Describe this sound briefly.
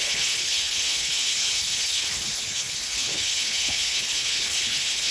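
Steady hiss of steam from a standing steam tank locomotive.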